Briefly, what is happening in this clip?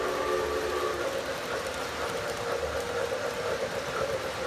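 O gauge model freight cars rolling past on three-rail track: a steady rumble and clatter of wheels on the rails.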